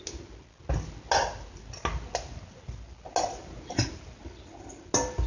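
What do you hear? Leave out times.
Boiled potato wedges set by hand one at a time into an aluminium baking pan, each landing as a soft knock or a short metallic clink from the pan.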